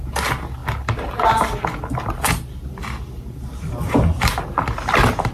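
A wooden stirring stick knocking and scraping against a plastic tub as a slime mixture is stirred: light, irregular taps and clicks, a few to a second.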